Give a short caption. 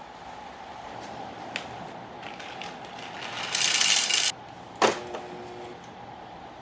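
Espresso machine with a built-in coffee grinder grinding in two short bursts, among clicks and metal clatter as grinder parts and the portafilter are handled. The grinder is acting up.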